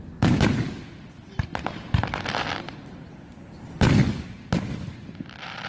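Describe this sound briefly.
Aerial fireworks shells bursting: several loud booms that echo away.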